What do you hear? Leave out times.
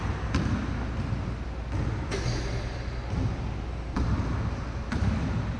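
A basketball being dribbled on a court, bounce after bounce, in runs with short breaks between them.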